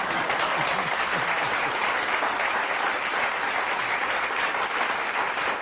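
Studio audience applauding, a steady, dense clapping.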